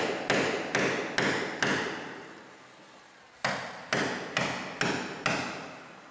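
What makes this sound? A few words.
hammer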